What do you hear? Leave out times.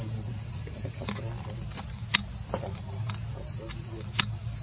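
Steady, high-pitched insect chorus droning on two unbroken tones.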